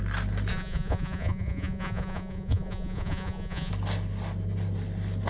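Sheets of paper and card rustling faintly as they are handled and shuffled, with a few soft crinkles, over a steady low hum.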